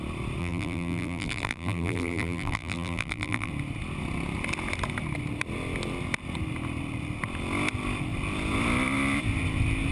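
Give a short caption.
Off-road motorcycle engine running under load, its pitch rising and falling again and again as the throttle is worked, with frequent short knocks and clatter from riding over rough ground.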